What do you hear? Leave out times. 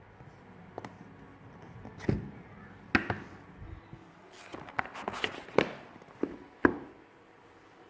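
Cardboard phone box being handled and opened by hand: scattered light taps.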